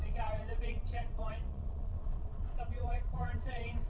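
Steady low rumble of engine and road noise inside a moving bus, with a voice talking indistinctly over it in two short stretches.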